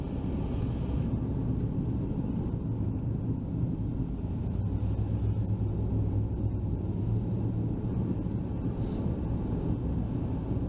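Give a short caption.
Steady road and engine noise of a car heard from inside the cabin while driving on a wet road, a constant low rumble with tyre hiss rising briefly now and then.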